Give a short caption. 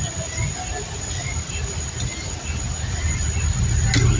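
Workbench handling sounds: a screwdriver and amplifier circuit boards being knocked and moved.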